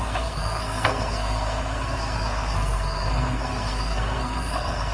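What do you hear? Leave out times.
Wheeled excavator's diesel engine running steadily as it digs, with a few short sharp knocks from the bucket and arm.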